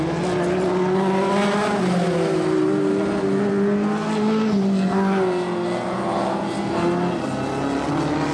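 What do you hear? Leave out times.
Engines of vintage speedcars (midgets) and sprint cars running laps on a dirt oval, several engines at once, their pitch rising and falling gently as the cars work around the track. The engine note is crisp.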